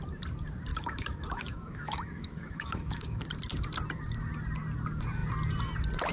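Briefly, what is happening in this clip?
Kayak paddle strokes: water splashing and dripping off the blades in runs of strokes.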